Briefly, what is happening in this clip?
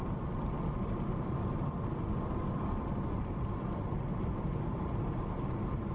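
Steady road and engine noise of a car driving at speed, heard from inside the moving car.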